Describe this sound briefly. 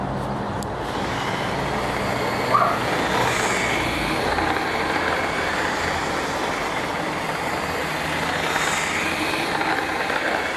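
LIMA H0-scale model DB class 218 diesel locomotive running around an oval of track, its electric motor and wheels making a steady whirring rattle.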